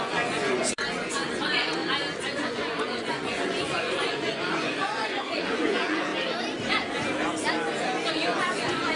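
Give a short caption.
Background chatter of many people talking at once in a large, echoing hall, steady throughout.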